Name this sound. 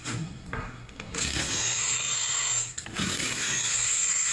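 power tool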